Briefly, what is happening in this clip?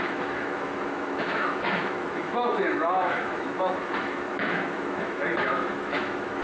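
Foam-padded sparring sticks clashing and striking, a string of sharp knocks at irregular intervals.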